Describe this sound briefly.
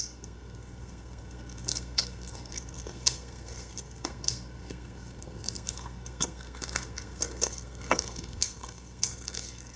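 Metal spoon clinking and scraping against a ceramic plate as fried rice is scooped up, in many short irregular strikes, with close-up chewing in between.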